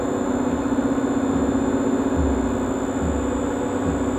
Gießen, Deutschland - Suberran Landesgartenschau
A little terrace at the lake side, people sitting there under the trees and a penetrating subterran buzz filled the air. Two of them sat in wheelchairs and I wondered whether is is a good place at the moment to "park". The sound came from under a metal plate (?) in the ground and I thought it might have something to do with canalisation/water filters/pumps connected to the lake. Recorded with a ZoomH4n.